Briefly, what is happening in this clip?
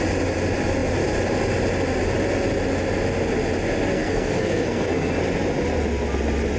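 Heavy diesel earthmoving machinery running steadily under load.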